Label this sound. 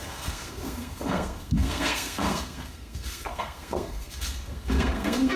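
child voice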